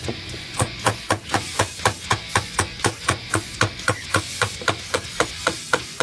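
Claw hammer striking a steel tool held against the centre hub of a top-load washing machine's tub: quick, steady blows, about four a second, starting about a second in. The hammering is to free the hub so the washer's clutch assembly can be taken out.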